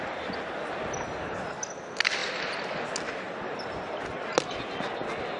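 Hard jai alai ball (pelota) striking the fronton walls and floor during a rally: three sharp cracks about a second apart, over faint voices in the hall.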